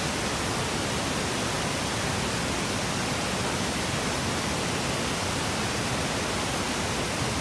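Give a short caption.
Tiered waterfall in heavy flow, with white-water rapids below it: a loud, unbroken rush of falling and churning water that stays even throughout.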